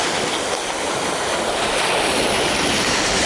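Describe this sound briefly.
Small waves of the calm Sea of Azov washing onto a sandy shore: a steady hiss of surf.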